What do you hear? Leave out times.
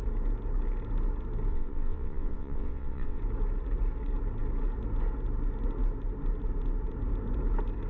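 Steady low rumble of wind buffeting the microphone of a camera on a moving bicycle.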